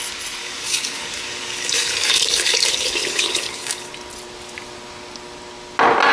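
Water poured from a glass measuring cup into a pressure cooker pot of thick curry, a soft splashing pour lasting about two seconds. Near the end comes a brief, loud, double sound.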